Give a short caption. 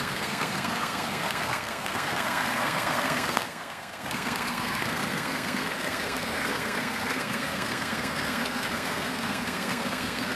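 Floodwater rushing and swirling down a street storm drain in a whirlpool: a steady rushing, gurgling noise from a drain overwhelmed by heavy rain.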